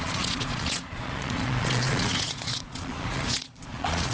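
Crackling, tearing rustle of a zucchini (courgette) flower's petals being peeled back by hand right at the microphone, with a few sharp clicks.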